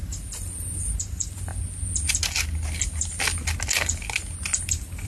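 Wooden chopsticks picking grilled eel out of a crumpled aluminium-foil packet and setting it on a rice-paper wrap: a string of light clicks and foil crinkles, with one sharper click about three and a half seconds in.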